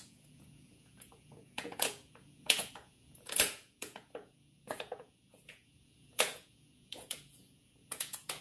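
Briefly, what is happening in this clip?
A person's mouth making short, irregular clicks and smacks, with a few sharp breaths, just after eating very spicy noodles.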